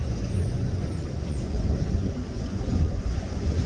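Steady low rumble with a hiss over it, the general noise of an outdoor street scene, with no clear engine tone or single event standing out.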